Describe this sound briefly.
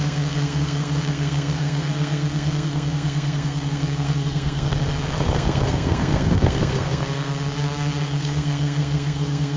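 Tarot 680 Pro hexacopter's six electric motors and propellers humming steadily in flight.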